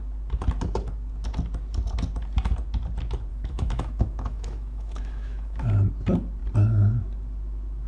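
Typing on a computer keyboard: an irregular run of quick key clicks as a line of code is entered.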